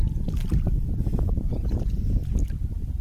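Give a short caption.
Wind buffeting the microphone as a loud, uneven low rumble, with faint wet squelches of hands digging in soft tidal mud.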